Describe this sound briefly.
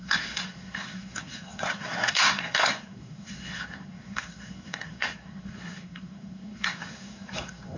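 Plastic clicks and clacks of a foam-dart toy blaster being handled, loaded and cocked.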